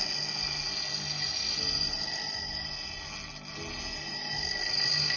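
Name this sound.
buffing wheel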